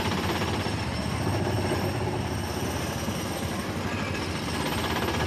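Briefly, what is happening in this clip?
Small gasoline engines of Autopia ride cars running close by with a loud, steady, rough drone. The sound swells slightly a couple of times as the cars creep forward in the queue.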